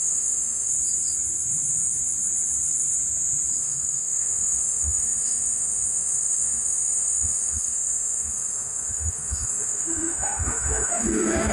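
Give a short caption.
A steady, high-pitched chorus of insects buzzing without a break.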